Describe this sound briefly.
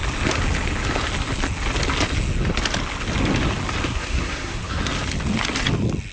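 Mountain bike ridden fast down a dirt woodland trail: a continuous rumble of tyres and rushing air, broken by rattles and clicks from the bike.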